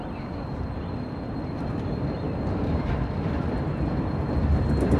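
Tram approaching along its rails, a rumble that grows steadily louder as it draws near.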